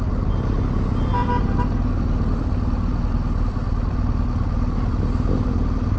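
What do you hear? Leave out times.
BMW motorcycle engine running at steady road speed with wind rush on the microphone.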